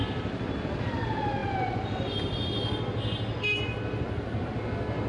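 Street traffic of motorbikes, scooters and cars running, with vehicle horns honking several times, one sliding down in pitch. A short, sharp toot about two-thirds of the way through is the loudest sound.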